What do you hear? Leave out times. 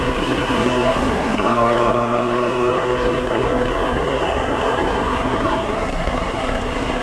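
Benelli 600i motorcycle's inline-four engine running under way.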